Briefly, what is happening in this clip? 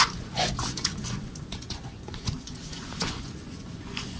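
Presa Canario playing with a rope toy.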